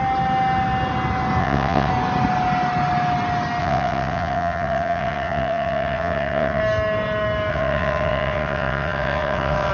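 Fire engine siren sounding as the engine approaches: one long tone that falls slowly and steadily in pitch, over a low rumble.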